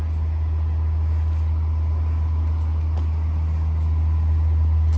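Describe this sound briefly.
Steady low rumble of distant city traffic, with a faint steady tone above it.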